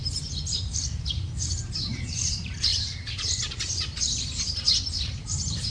A small village on the morning. Scoundrels sparrows singing and quietly, people waking up in the neighborhood.